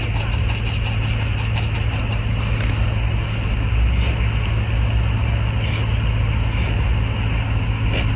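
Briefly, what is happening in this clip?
Steady low electrical hum and room noise, with a few faint scratches from a paintbrush working oil paint on canvas.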